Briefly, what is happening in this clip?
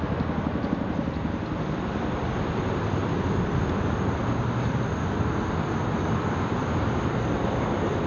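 Loud, steady rotor noise of a Boeing CH-47 Chinook tandem-rotor helicopter flying low overhead.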